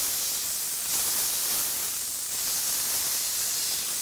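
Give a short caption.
Smashed 80/20 ground beef patty sizzling steadily on a hot flat-top griddle as it is pressed and smeared thin with a steel spatula.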